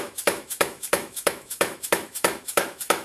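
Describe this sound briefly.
Rapid light hammer taps on an Atlas 618 lathe's carriage, working the worn half-nut assembly loose. A few scattered knocks come first.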